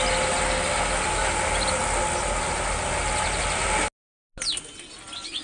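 Busy market din with a steady low engine rumble and faint bird chirps. After a brief dropout about three and a half seconds in, caged songbirds chirp and twitter close by, many quick rising and falling notes.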